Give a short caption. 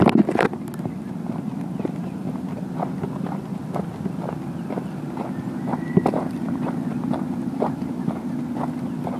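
Footsteps crunching on a dirt and gravel road at a walking pace, irregular short crunches over a low steady background.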